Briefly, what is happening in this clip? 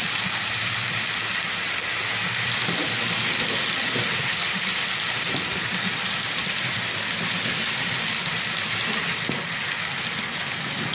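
Steam train running.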